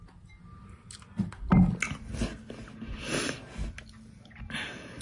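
A person drinking from a wine glass and swallowing, with breathy mouth sounds. A sharp low thump about two seconds in is the loudest sound, and there is a short click near the end.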